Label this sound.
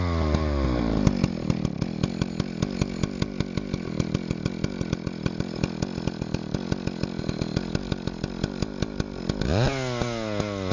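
chainsaw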